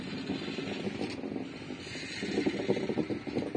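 Indian Railways passenger sleeper coaches rolling past at slow speed, their wheels and bogies clattering and clicking on the track in a dense rattle that grows loudest just past the middle as a coach end goes by.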